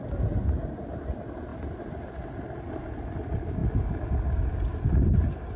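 Wind buffeting the microphone in uneven low rumbling gusts, the strongest about four and a half seconds in.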